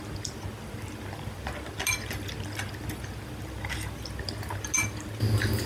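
Fork and chopsticks clinking against a glass bowl of instant noodles in broth while stirring: two sharp clinks, about two and four and a half seconds in. A brief wet, louder stretch near the end as the noodles are lifted out of the broth.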